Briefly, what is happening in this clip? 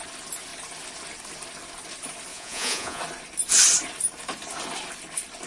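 Tomato-onion masala gravy frying in oil in a steel kadhai, a low steady sizzle, with a steel ladle stirring and scraping the pan; the gravy is at the stage where the oil starts to separate.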